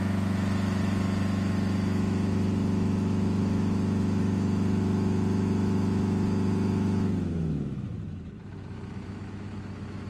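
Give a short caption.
Bus diesel engine idling steadily.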